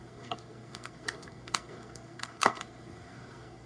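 Scattered light clicks and taps of hands handling sticky tape and pressing it onto a paper plate against a whiteboard, with one louder tap about two and a half seconds in.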